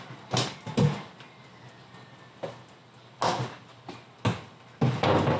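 Irregular plastic knocks and clatter as the dishwasher's white plastic hoses are handled at the faucet and gathered up against the sink and counter. There are a few separate knocks at first, then several in quick succession near the end.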